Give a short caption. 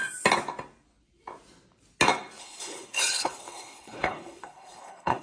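A metal spoon or fork clinks and scrapes against glass dishes as crumbly fried food is broken up and moved into a glass bowl.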